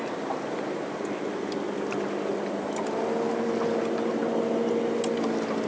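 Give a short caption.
Minn Kota Ultrex bow-mounted electric trolling motor running, a steady hum over water noise.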